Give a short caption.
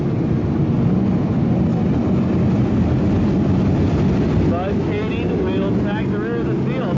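A pack of winged 410 sprint cars racing on a dirt oval, several methanol-burning V8 engines revving up and down through the turns.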